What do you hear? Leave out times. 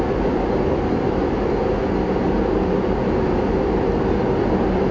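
A steady, loud droning noise with a constant low hum that does not change throughout.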